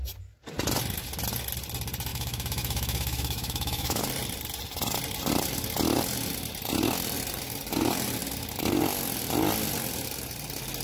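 Yamaha Jupiter's air-cooled four-stroke single-cylinder engine starting a little under half a second in, then running with a rough clattering rattle, the throttle blipped about six times in the middle. The clatter is the sign of worn internal parts, which the mechanic says rob the engine of its power.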